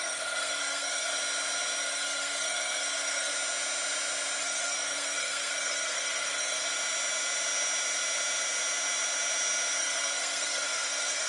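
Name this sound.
heat tool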